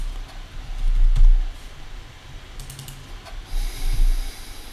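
Typing on a computer keyboard in several short bursts of keystrokes, entering numbers into software fields.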